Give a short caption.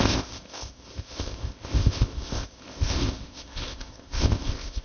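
Nylon puffer coat being put on, its fabric rustling and scraping against a clip-on microphone in irregular bursts.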